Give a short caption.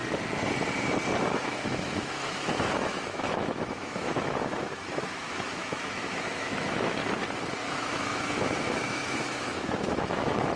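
Motorcycle riding at road speed: the engine runs steadily under a thin whine, with several louder gusts of wind noise.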